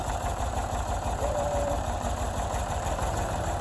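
Ford 555B backhoe loader's diesel engine running steadily at idle.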